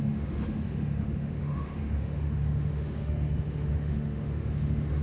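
Boat engine running steadily with a low, even hum.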